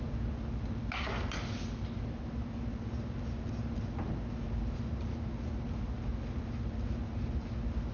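Paintbrush strokes on paper, a soft scratchy brushing, with a couple of sharp clicks about a second in, over a steady low hum.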